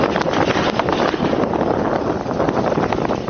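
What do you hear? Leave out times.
Heavy wind buffeting on an action camera's microphone at speed down a ski run, mixed with the scrape of a snowboard edge carving packed snow.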